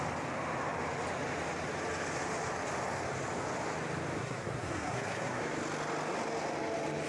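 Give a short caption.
Steady outdoor background noise with a low hum, of the kind passing road traffic makes, over faint rustling of soil and dry straw being handled by hand.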